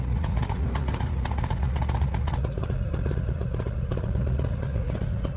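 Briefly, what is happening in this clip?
Custom Harley-Davidson Low Rider S motorcycle with a 131 cubic inch Milwaukee-Eight V-twin and S&S Super Street 2-into-1 race exhaust, running under way.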